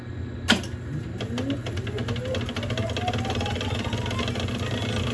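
Otari MX5050B2 reel-to-reel tape deck's transport: a sharp click about half a second in, then a rising whine as the reels spin up, settling into a steady mechanical whir with a fast, even ticking over a low hum.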